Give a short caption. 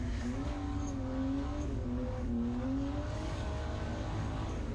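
Drift car's 2JZ inline-six engine heard from inside the cabin, its revs swinging up and down without pause through a drift run on a wet track.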